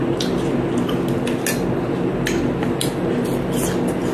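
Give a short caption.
Scattered sharp crunches and clicks from eating raw green apple slices dipped in shrimp paste, over a steady low hum.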